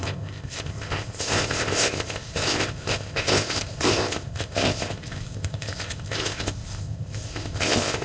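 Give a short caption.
Typing on a computer keyboard.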